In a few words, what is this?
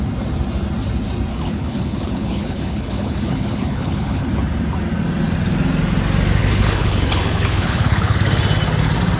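traffic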